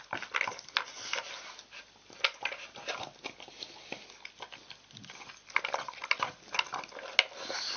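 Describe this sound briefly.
Dog eating dry kibble from a plastic slow-feeder bowl: irregular crunching and chewing, with kibble rattling and clicking against the plastic as the dog noses it out from between the bowl's raised pegs.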